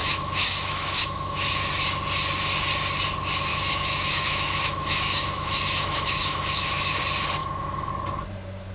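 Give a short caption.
A 0.3 mm airbrush spraying undiluted black primer: a steady hiss of air and paint that flickers as the trigger is worked, over a low hum.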